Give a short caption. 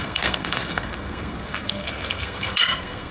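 A wire whisk clinking and scraping against a glass bowl as powdered moulding gel is poured in and whisked into water. The clinks come at an irregular pace.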